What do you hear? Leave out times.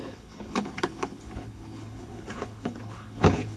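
Green plastic watering can knocking and clattering as a puppy bites and tugs at it.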